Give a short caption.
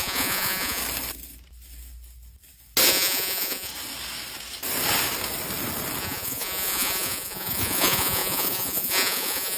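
Plastic slime mix-ins (beads, spring beads, sprinkles and sequins) pouring, sliding and clinking against each other and a plastic bin and jar, a dense rattle.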